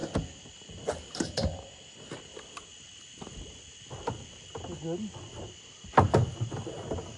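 Steady high-pitched chorus of night insects such as crickets, with scattered knocks and clatters, the loudest about six seconds in.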